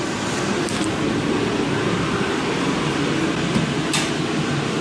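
A fan running steadily, a constant low whooshing hum, with a couple of light clicks about a second in and again about four seconds in.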